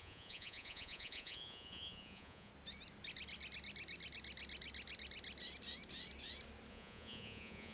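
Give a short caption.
Male olive-backed sunbird (sogon) singing.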